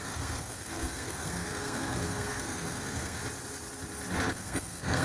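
Air spray gun hissing steadily as it sprays clear coat onto a car body. The hiss breaks off briefly a couple of times near the end as the trigger is let go.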